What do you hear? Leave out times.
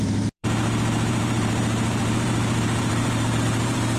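Chevrolet Caprice's LT1 5.7-litre V8 idling steadily with no revving; the owner says it will not idle at the proper rpm despite every vacuum line being checked.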